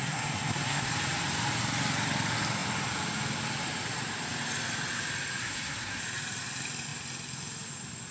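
Low engine hum of a motor vehicle, steady at first and then fading gradually as it moves away.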